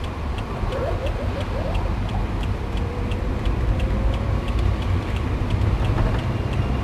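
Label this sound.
car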